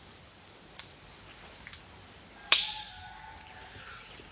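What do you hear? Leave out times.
Steady high-pitched drone of insects, with a few sharp clicks over it.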